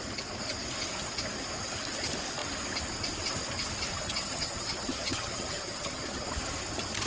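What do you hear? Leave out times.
Stream water trickling, under a steady high drone of insects.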